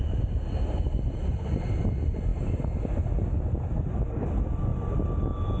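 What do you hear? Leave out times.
Glacier Express train running along the track: a steady rumble of wheels on rails.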